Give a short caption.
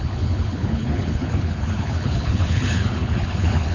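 Freight train of covered grain hopper cars rolling past, steel wheels on the rails making a steady low rumble.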